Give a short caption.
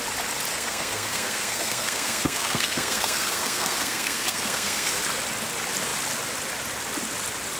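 Floodwater rushing steadily as it pours over the broken edge of a road in a small cascade.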